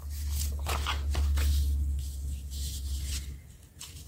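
Paper rustling with light taps as a printed book page is handled and laid flat on a cutting mat, the sounds coming quick and soft in the first couple of seconds and thinning out after. A steady low hum runs underneath.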